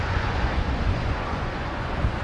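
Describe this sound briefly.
Boeing 787 Dreamliner's GEnx jet engines at takeoff thrust: a steady low rumble with a hiss on top, slowly fading as the aircraft rolls away down the runway and lifts off.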